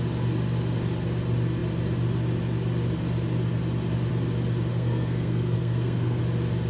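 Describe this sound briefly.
A steady low mechanical hum, unchanging in pitch and level.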